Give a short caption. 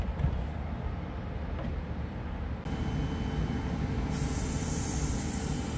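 Steady drone of machinery around a parked airliner on the ramp: a low hum under a spread of noise, with a faint steady whine.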